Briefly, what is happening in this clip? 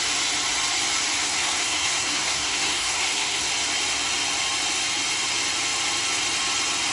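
Homemade sawmill running steadily.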